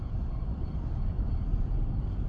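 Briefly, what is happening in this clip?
Wind buffeting the microphone: a steady low rumble that rises and falls.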